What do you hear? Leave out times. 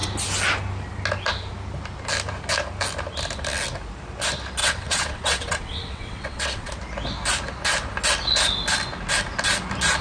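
Screws being undone on the side cover of a vintage Homelite VI-955 chainsaw.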